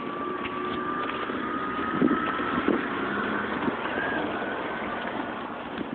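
A motor vehicle passing at a distance, faint, its engine note rising slowly and the sound growing a little louder through the middle. Two short knocks come about one and a half and two and a half seconds in.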